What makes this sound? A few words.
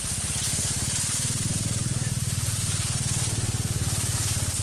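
motorcycle engine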